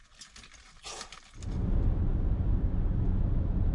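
A few soft slurping and rustling eating noises, then about a second and a half in a loud, steady low rumble of road and engine noise inside a moving car's cabin takes over.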